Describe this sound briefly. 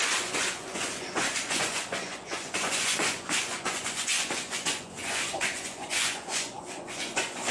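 A Jindo dog chewing and gnawing on a green chew toy held in a person's hand: irregular crunching and clicking of teeth on the toy, coming in uneven bouts.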